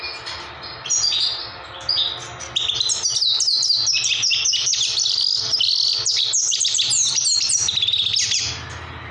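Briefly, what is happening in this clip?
Himalayan goldfinch singing: rapid twittering phrases of chirps and trills, in several bouts with short pauses between.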